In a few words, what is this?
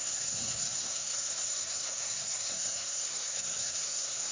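car engine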